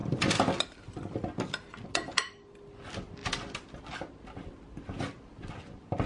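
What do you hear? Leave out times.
Diced zucchini being spread over parchment paper with a metal spoon.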